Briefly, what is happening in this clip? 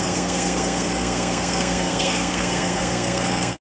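Aquarium air pump and sponge filter running: a steady hum over the sound of moving water.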